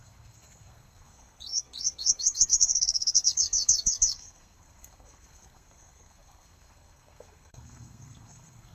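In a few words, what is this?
sunbird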